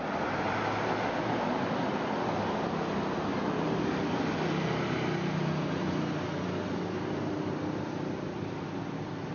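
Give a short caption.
Heavy diesel trucks driving past on a highway: engines running under load with tyre and road noise.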